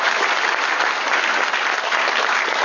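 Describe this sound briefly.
Audience of schoolchildren applauding, a steady, dense clapping throughout.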